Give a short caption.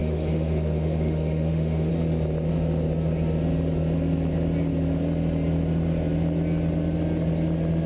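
Off-road vehicle's engine running at a steady travel speed, a loud drone that holds nearly one pitch, heard from the cab behind the windshield.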